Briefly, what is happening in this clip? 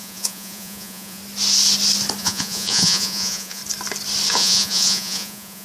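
Hands handling a cardboard smartphone box: rubbing, scraping and light knocks as the box is turned over and its lid is drawn off the inner tray.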